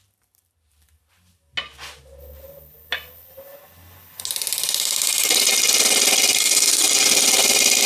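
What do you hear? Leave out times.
Hurricane carbide roughing tool cutting the outside of a spinning wooden bowl blank on a Robust American Beauty lathe.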